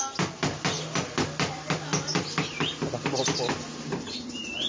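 A knife chopping rapidly on a wooden cutting board, about four chops a second, stopping a little before the end. Near the end comes a short bird-like chirp over a steady low hum.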